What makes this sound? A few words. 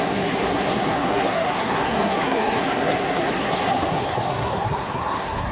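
train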